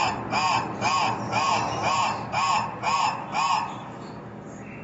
Sound effects > Animals
Miscellaneous Birds - Red-crested Turaco
Recorded with an LG Stylus 2022 at Hope Ranch. Turacos are birds native to Africa.